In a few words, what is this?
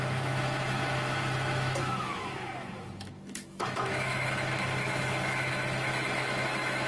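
milling machine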